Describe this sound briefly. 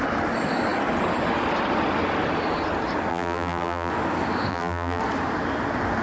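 Street traffic: vehicle engines running close by.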